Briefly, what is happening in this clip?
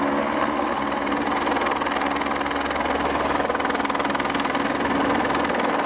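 Eurocopter AS350 single-engine helicopter flying low with an underslung load on a long line: loud, steady turbine and rotor noise.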